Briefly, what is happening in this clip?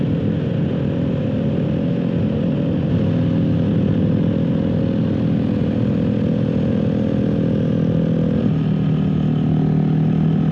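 Motorcycle engine running steadily while riding, picked up close by the rider's helmet mic together with the road and wind noise, with other motorcycles nearby.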